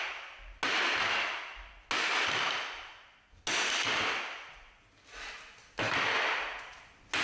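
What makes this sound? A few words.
hatchet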